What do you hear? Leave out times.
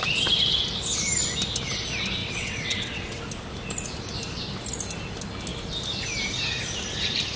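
Several songbirds chirping and singing in short, overlapping phrases.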